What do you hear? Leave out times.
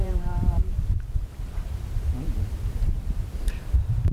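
Wind buffeting the microphone, a continuous low, gusting rumble, with brief muffled snatches of voices now and then.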